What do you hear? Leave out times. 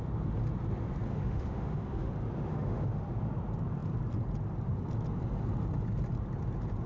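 A car pulling away and driving, heard from inside the cabin.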